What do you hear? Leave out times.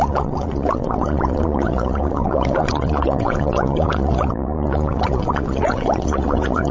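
Underwater ambience: continuous bubbling, a dense stream of small bubble blips over a low, steady rumble.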